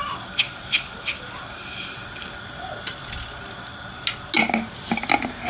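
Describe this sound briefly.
Glass spice jar and kitchenware being handled at a stockpot: scattered clinks and knocks.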